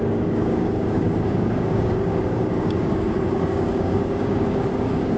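Car engine running steadily at road speed, a low hum over tyre and road noise, heard from inside the car.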